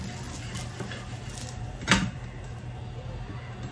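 One sharp click of a metal spatula against a coated tawa about two seconds in, over a low steady hum.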